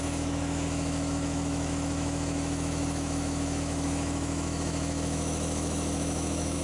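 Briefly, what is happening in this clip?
A machine running steadily, with a constant low hum of several even tones.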